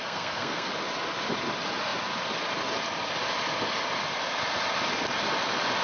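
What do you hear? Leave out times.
John Deere 6250R tractor's six-cylinder diesel engine running steadily under load while pulling a seven-furrow plough through the soil. It grows steadily louder as the tractor approaches.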